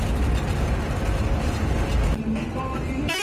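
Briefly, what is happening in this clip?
Inside a bus cab.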